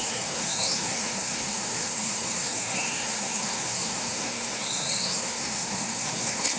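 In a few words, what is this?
chirps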